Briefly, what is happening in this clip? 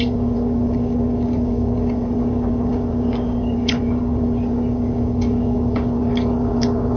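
A steady electric hum with a low drone runs throughout as the loudest sound. Over it come scattered short, sharp clicks of close-miked chewing and of fingers picking at food.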